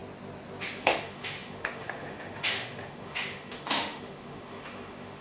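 A few brief knocks and clinks of cake-decorating utensils being handled on the table and the metal cake turntable. The loudest come about half a second in and about three and a half seconds in.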